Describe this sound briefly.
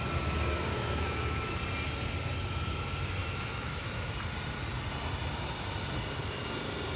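Electric car polisher running with a foam pad buffing a car's painted door panel: a steady motor whine over a low rumble.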